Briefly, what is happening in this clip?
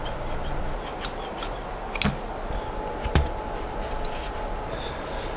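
White sandwich bread being worked by hand on a wooden board: the crusts are snipped off with kitchen scissors and the crustless slice is pressed flat. Scattered soft clicks and rubbing.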